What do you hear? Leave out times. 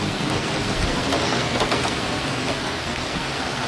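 Steady light rain falling, with a few scattered drip ticks.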